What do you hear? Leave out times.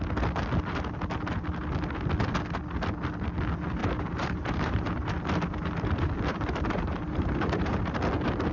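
Wind buffeting the microphone aboard a Ribeye 811 RIB running at speed, over the steady drone of the boat's engine and water rushing past the hull.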